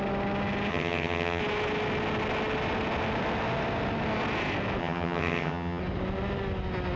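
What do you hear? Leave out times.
Onboard sound of a Formula Speed 2.0 race car's engine at high revs.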